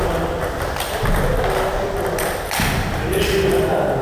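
Table tennis ball clicking off bats and the table during a rally, with one sharp click near three seconds in.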